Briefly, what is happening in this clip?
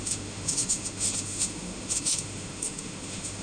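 Moringa drumstick pods being torn open by hand and their pulp scraped out on a plastic chopping board.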